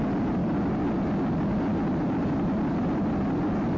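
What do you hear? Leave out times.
Boeing 737-700's CFM56-7 engines in reverse thrust on the landing roll, heard from inside the cabin: a loud, steady rumble mixed with runway noise.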